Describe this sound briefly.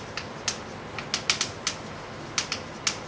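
Chalk writing on a chalkboard: many quick, irregular taps and clicks as the chalk strikes and scratches the slate, over a faint steady low hum.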